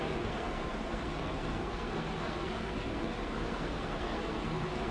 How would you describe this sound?
Soundscapes > Urban
The distant, monotonous humming of wind turbines on a cold day, near Vitteaux. Far away a tractor. 2 x EM272 mics